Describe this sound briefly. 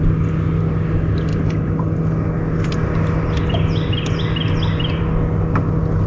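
A steady motor hum from a bass boat.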